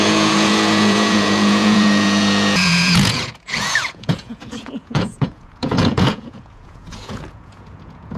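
Cordless drill running steadily at speed, a twist bit boring a test hole through a wooden board. The drill stops abruptly about two and a half seconds in, followed by a few sharp knocks and clatter as the board and drill are handled.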